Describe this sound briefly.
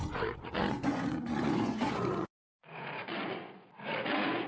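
Big-cat roars from several separate recordings: a lion roaring.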